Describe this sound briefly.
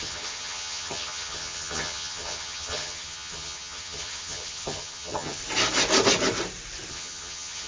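Lardons and sliced onions sizzling in a nonstick frying pan, stirred with a wooden spatula that scrapes and taps against the pan.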